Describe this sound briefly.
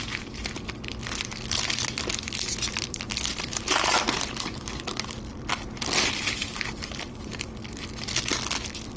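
Foil wrappers of Topps Chrome football card packs crinkling and crackling as packs are handled and torn open, with cards handled between. The sound comes in irregular bursts with sharp snaps.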